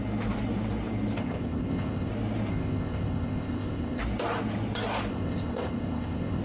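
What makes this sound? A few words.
cookware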